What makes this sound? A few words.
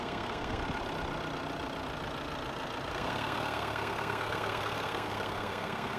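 car engine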